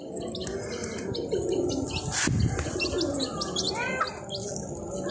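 Birds chirping and calling in many short, quick high notes, with lower wavering calls underneath.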